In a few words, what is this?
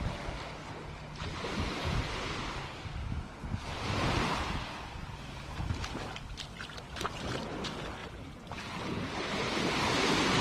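ocean waves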